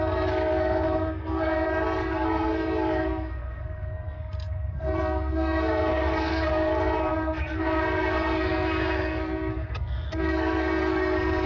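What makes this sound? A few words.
train horn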